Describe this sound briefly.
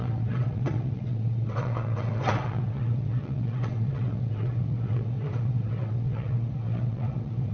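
A thin sheet-steel fender panel being handled and rolled through an English wheel.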